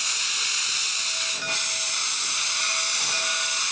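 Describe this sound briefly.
A 1920 Baldwin 0-6-0 steam switcher venting steam in a loud, steady hiss, with faint thin tones coming and going through it.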